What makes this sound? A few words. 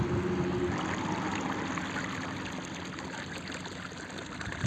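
water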